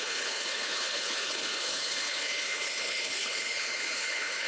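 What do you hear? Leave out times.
BaByliss hand-held hair dryer running steadily on hot, blowing onto plastic wrap to heat-shrink it around a sneaker: a constant loud rush of air with a steady high motor whine.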